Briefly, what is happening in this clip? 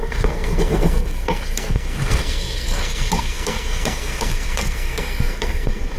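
A spoon stirring diced chicken and vegetables in an enamel stock pot, with irregular clicks and scrapes against the pot, over a faint sizzle of the food frying.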